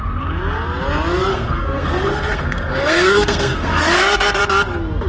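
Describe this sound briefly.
A supercar's engine revving up and down in repeated sweeps as it drifts, with its tyres squealing.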